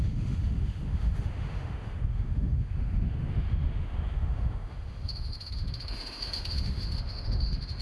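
Wind buffeting the microphone in a loud, uneven rumble. A faint, steady high-pitched ringing tone joins about four and a half seconds in.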